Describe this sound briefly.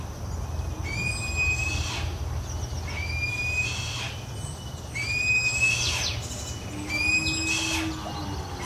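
Yellow-headed caracara calling.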